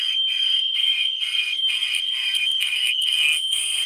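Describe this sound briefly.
A home-built fire alarm and suppression system's horns and sounders go off together as the manual-release heat detector trips and the panel goes straight into release.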